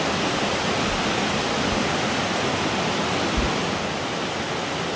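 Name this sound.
ambient noise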